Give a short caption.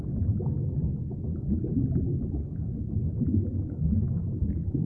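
Muffled, low rumbling water noise of a stream heard by a submerged camera, steady throughout.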